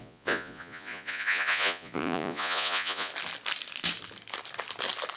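Hard plastic Minions Mineez Fart Blaster capsule being twisted and pried open by hand, with irregular crinkling of plastic packaging and sharp plastic clicks.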